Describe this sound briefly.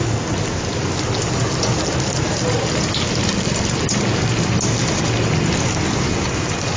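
Malpua batter deep-frying in hot ghee, a steady sizzle with scattered pops and crackles.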